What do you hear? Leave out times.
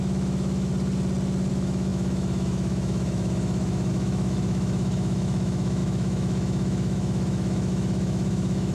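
Floatplane's piston engine and propeller heard from inside the cabin, a loud steady drone as the plane climbs after takeoff from the water.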